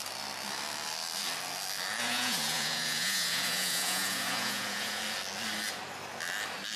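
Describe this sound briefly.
Racing three-wheeler ATC engines revving hard on a dirt motocross track.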